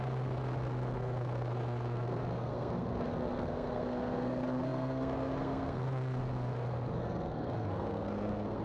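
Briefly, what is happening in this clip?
Motorcycle engine running at road speed under heavy wind noise on the bike-mounted microphone.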